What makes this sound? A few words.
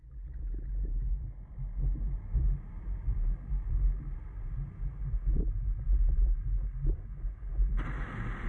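rumble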